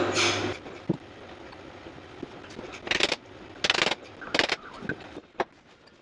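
A steady hum cuts off abruptly under a second in; then small metal clicks and three short scrapes of hand work at a classic Mini's castellated hub nut as a new split pin is fitted.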